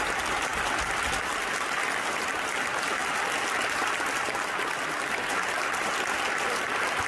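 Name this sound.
applause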